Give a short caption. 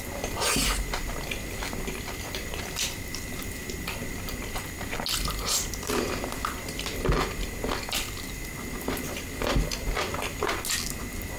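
Close-up eating sounds: a man biting and chewing bread and chicken soaked in butter chicken curry, with a continual run of irregular sharp mouth clicks.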